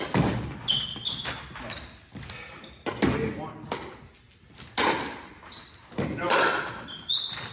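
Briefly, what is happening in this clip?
Pickleball rally: sharp, irregular knocks of paddles hitting the plastic ball and the ball bouncing on a hardwood gym floor.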